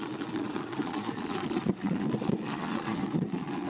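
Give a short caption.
Homemade apple scratter (a drum studded with screws) running, a steady machine hum under irregular knocking and clatter.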